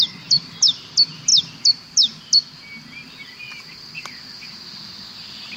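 Common chiffchaff singing: a run of about ten sharp high notes at an even pace of about three a second, stopping about two and a half seconds in. A faint steady high hiss continues beneath.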